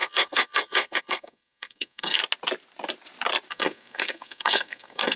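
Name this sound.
knife cutting papaya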